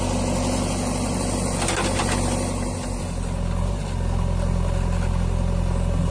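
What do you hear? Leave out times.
JCB 3DX backhoe loader's diesel engine running steadily under hydraulic load as it digs and moves earth, with a few short sharp knocks scattered through.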